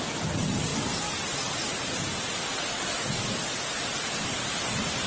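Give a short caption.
Heavy downpour in a storm: a dense, steady rush of rain with an uneven low rumble under it that swells and fades.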